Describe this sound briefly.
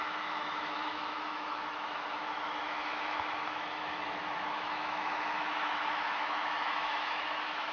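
Jet engines of a Japan Airlines twin-engine wide-body airliner running on the runway.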